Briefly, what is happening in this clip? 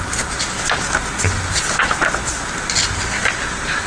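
Glossy pages of a thick auction catalog being turned by hand: several short slaps and rustles as the pages flip and settle. They play over a steady buzzing hum.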